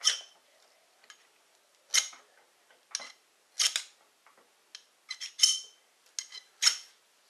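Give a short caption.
Ferro rod struck again and again with the spine of a knife, short sharp scrapes at an uneven pace.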